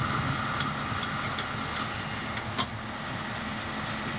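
Motor vehicle engine running steadily, a low hum with a few faint ticks.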